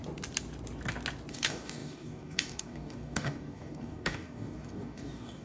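Spiny lobster shell cracking and snapping as it is broken apart by hand: a string of irregular sharp cracks and clicks, over a steady low hum.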